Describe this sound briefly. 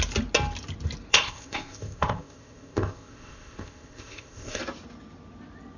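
A wooden spoon stirring a thick lentil and vegetable stew in an Instant Pot's stainless-steel inner pot: quick knocks and scrapes against the pot with wet sloshing.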